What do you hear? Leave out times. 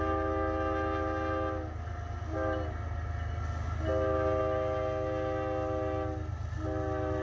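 Air horn of a CSX GE ES44AC-H diesel freight locomotive sounding a long series of blasts, long ones and a short one, as it approaches a road grade crossing: the crossing warning. Under the horn, the rumble of the locomotives and train grows steadily louder as they near and pass the crossing.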